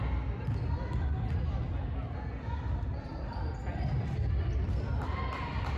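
Volleyballs being hit and bouncing on a hardwood gym floor during a hitting drill: a handful of sharp, irregular smacks echoing in a large hall.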